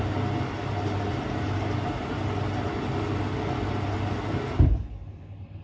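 Hoover DXOA69HC3B washing machine running with a steady rushing noise and low hum that cuts off abruptly with a thump about five seconds in.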